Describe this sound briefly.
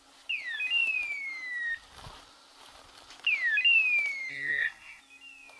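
A dog's hunting beeper collar giving its raptor-cry point signal: a short upward chirp.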